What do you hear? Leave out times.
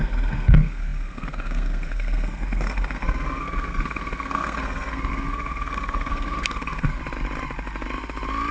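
Off-road motorcycle engine running as the bike climbs a rough dirt trail, its revs rising and falling. Three sharp knocks cut through.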